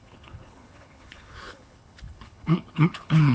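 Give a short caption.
A man chewing a burger with small wet mouth clicks.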